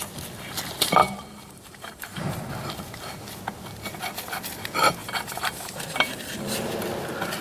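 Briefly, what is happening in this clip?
Light metallic clinks and scrapes of a rear brake caliper bracket and its mounting bolts being handled and threaded in by hand.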